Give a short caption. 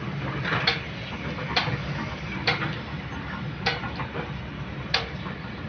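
Kobelco hydraulic excavator's diesel engine running steadily as a low drone, with frequent sharp metallic clinks and knocks over it.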